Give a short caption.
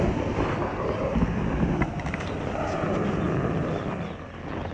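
Snowmobile engine running as it rides on through the snow, a steady low hum under wind rushing over the microphone.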